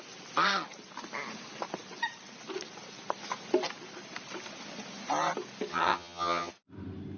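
A flock of white domestic geese feeding from a metal basin of wet mash: many quick clicks and wet dabbling of bills in the feed, with a short honk about half a second in and several more close together near the end.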